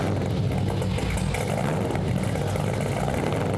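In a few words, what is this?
car exhaust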